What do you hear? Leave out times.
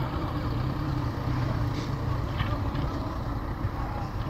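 An engine running steadily, a low even hum that does not change.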